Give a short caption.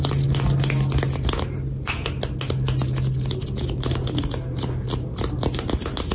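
Close-miked hands rubbing, brushing and sliding against each other, palms and fingers together: a dry, crispy rustle dense with tiny clicks and crackles.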